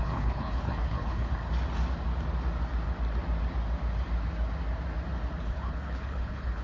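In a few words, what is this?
diesel locomotive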